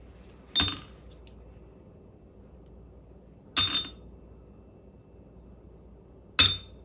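Ice cubes dropped into an empty drinking glass: three sharp clinks about three seconds apart, each ringing briefly.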